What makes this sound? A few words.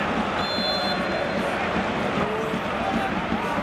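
crowd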